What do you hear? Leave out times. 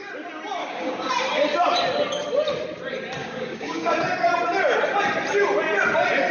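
A basketball bouncing on a gym court amid many overlapping voices talking and calling out, echoing in a large gymnasium.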